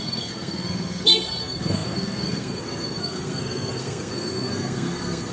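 Roadside traffic noise: a steady low hum of passing vehicles, with one short, sharp, loud sound about a second in.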